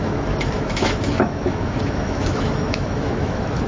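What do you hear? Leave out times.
A metal spoon clinking and scraping against a ceramic plate a few separate times while someone eats, over a steady background hiss.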